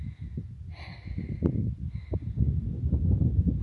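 Wind rumbling on the microphone, with three faint brief high calls in the background. No distant boom stands out.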